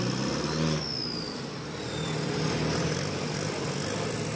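Engine of a drag-racing pickup truck idling with a steady, even rumble while the truck creeps forward on its drag slicks, with a faint falling whistle about a second in.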